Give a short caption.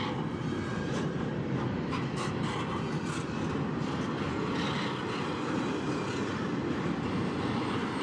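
Double-stack container well cars of a CN intermodal freight train rolling past close by. It is a steady, loud rumble with scattered sharp clicks from the wheels on the rails.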